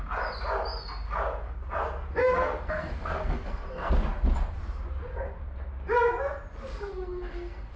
Im Albert Schweitzer Tierheim in der Hunde Abteilung. Die Klänge von Hundegebell als ein Tier vom "Gassi"- Gehen zurück kehrt.
Inside the Albert Schweitzer home for animals in the dog department. The sound of dogs barking as a dog returns from a stroll.
Projekt - Stadtklang//: Hörorte - topographic field recordings and social ambiences
Essen, Germany, 19 April 2014